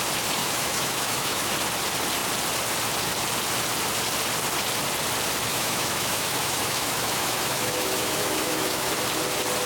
E Coll St, New Braunfels, TX, Verenigde Staten - thunder and trains in New Braunfels, Texas
thunder and trains in New Braunfels, Texas